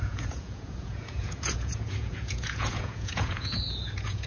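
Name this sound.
firewood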